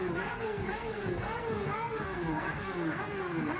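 Motorcycle engine revved in quick repeated throttle blips, its pitch dipping and rising again a little over twice a second without a break.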